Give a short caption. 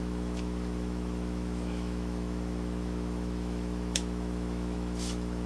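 Scissors snipping craft foam.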